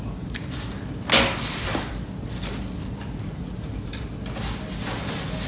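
Metal tripod light stand being unfolded and set up: scattered clicks and clacks from its legs and sections, with one louder knock and scrape about one and a half seconds in.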